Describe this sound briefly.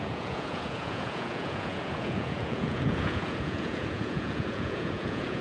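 Swollen, muddy floodwater rushing and churning over rocks in a steady, loud rush.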